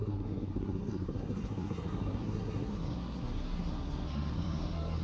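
Motorcycle engine running steadily while riding, its low, even note under a rushing haze of wind and road noise.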